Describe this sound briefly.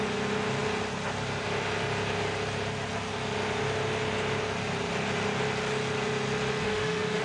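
Vermeer SC352 stump grinder's engine running steadily as the machine is driven and manoeuvred, with a steady hum held over the engine note.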